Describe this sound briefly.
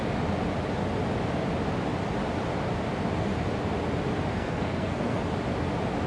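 Steady rumble and hum of an underground MRT station platform behind platform screen doors.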